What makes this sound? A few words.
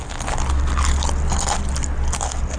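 crunchy snack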